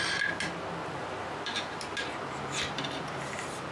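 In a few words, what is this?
cleaning rod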